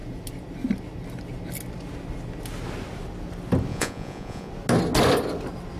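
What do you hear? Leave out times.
Clicks and knocks of hard plastic and metal as a centrifuge rotor is closed up: the rotor lid is set on and fastened.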